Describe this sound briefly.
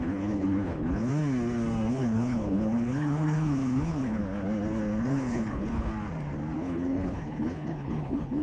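Two-stroke enduro motorcycle engine being ridden hard, its pitch rising and falling constantly with the throttle.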